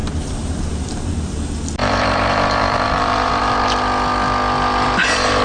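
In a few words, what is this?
coffee machine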